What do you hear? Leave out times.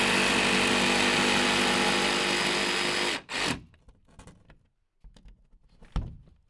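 DeWalt 20V cordless jigsaw cutting through a barn board sheathing panel in several runs.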